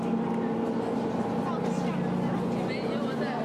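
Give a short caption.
Passenger ferry engines droning steadily inside the cabin, with people's voices over the top.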